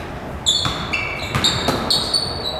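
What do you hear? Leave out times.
Sneakers squeaking sharply and repeatedly on a hardwood gym floor, with a basketball bouncing, during play.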